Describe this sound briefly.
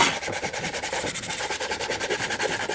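Sandpaper rubbed by hand along the edges of an old weathered wooden frame: quick back-and-forth scraping strokes, broken by a few short pauses.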